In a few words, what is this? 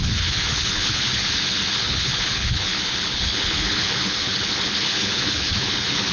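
firework fountain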